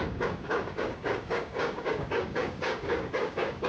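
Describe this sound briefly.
Steam locomotive approaching under steam.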